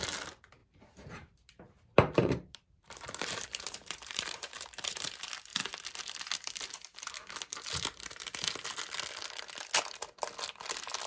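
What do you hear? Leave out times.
Plastic foil biscuit wrappers crinkling and tearing as packets are torn open and emptied, with a few short thumps along the way.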